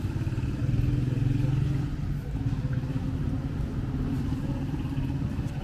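A vehicle engine running steadily close by as a low, even hum, a little louder in the first couple of seconds, over street background noise.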